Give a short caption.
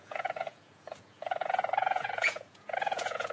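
Least weasel calling.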